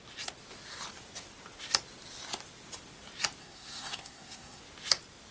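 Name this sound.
playing cards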